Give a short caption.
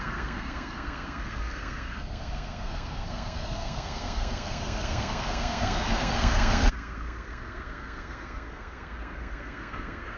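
Road traffic on a wet street.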